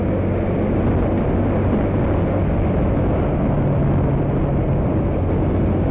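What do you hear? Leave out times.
Motorcycle cruising at about 80 km/h: loud, steady wind rumble on the microphone over the engine's low hum.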